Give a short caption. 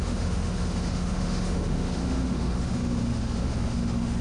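Scania N230UB OmniCity bus's five-cylinder diesel engine heard from on board while the bus is under way.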